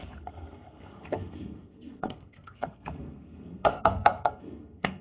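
Plastic spoon stirring neem oil into water in a plastic tub: soft sloshing and splashing, with a few sharp clicks about four seconds in and again near the end.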